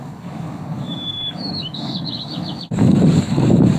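A small bird sings a few high chirps and a quick trill over the low, steady hiss of steam venting from Puff and Stuff Geyser. About three seconds in, the sound cuts abruptly to a louder, uneven low rumble of wind on the microphone.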